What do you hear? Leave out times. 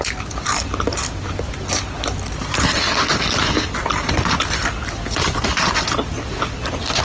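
A person chewing and biting fast food such as french fries close to the microphone, with scattered short crunches and mouth clicks.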